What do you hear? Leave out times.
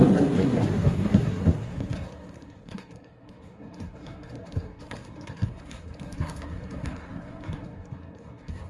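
A cat exercise wheel with a carpeted track turning as a cat runs in it, making a rolling rumble.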